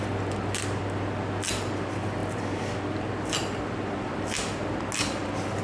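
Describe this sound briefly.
Long kitchen knife cutting through a raw salmon fillet.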